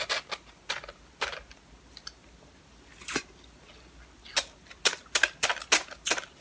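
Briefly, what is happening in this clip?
Eating and drinking close to the microphone.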